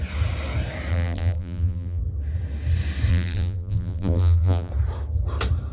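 Breathy hissing noises, made twice and each lasting about a second, voicing a toy T-rex. From about four seconds in they give way to light plastic clicks and knocks as the toy figure is handled.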